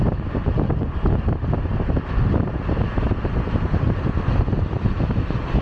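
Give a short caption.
Wind buffeting the microphone: a low, fluctuating rumble.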